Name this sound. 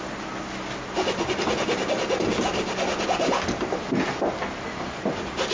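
finger rubbing canvas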